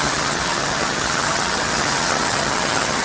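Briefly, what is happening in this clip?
Shallow ocean surf washing in and out around wading legs, a steady rush of broken waves and foam.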